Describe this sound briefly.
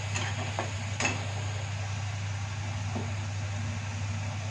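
Oil sizzling steadily in a wok on a gas burner.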